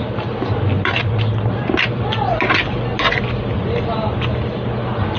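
A metal spoon clinking and scraping against a plate while rice is scooped up, with four sharp clinks between about one and three seconds in.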